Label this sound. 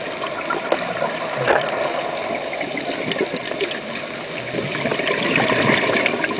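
scuba regulator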